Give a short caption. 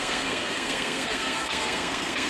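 SNCF Z 7300-series (Z2) electric multiple unit rolling slowly through the station, its wheels clacking irregularly over rail joints and points under a steady rumble.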